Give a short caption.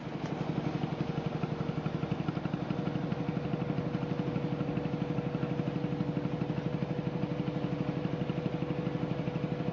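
A wooden river ferry's motor running with a steady drone during the crossing.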